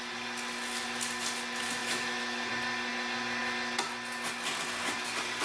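Horizontal slow (masticating) juicer running with a steady motor hum, crushing greens, with occasional short crackles.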